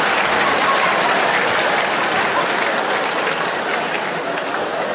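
Large theatre audience applauding, the applause slowly dying away.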